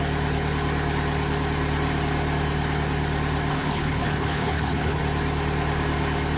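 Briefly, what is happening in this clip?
TimberKing 2000 bandsaw mill's engine running steadily at a low speed.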